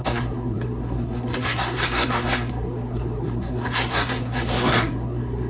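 Kitchen knife sawing back and forth through a partly frozen raw chicken breast, the blade rasping against a hard cutting board. It comes in three bouts of quick strokes, the longest near the middle and the end, over a steady low hum.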